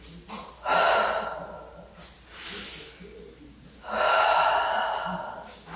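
A woman breathing audibly while exercising: two soft breaths, one about a second in and a longer one about four seconds in, following a paced inhale-to-reach, exhale-to-hug-in pattern.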